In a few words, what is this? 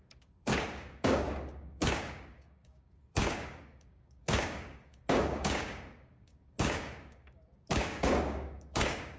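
carbine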